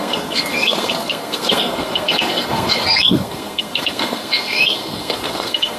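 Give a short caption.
Caged European greenfinches of the Scottish type giving many short, sharp chirps and twitters, sometimes several in quick succession.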